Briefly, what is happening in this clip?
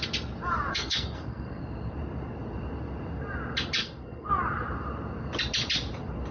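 Eurasian tree sparrows chirping in short, sharp bursts.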